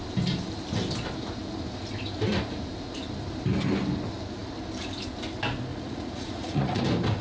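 A metal cooking utensil knocking and scraping against a pot in irregular strokes, with a cluster of knocks near the end, over a steady background hiss.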